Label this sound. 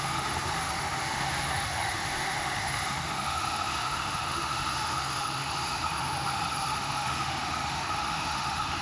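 RC helicopter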